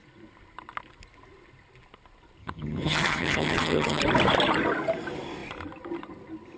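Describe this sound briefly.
Scuba diver's regulator exhausting.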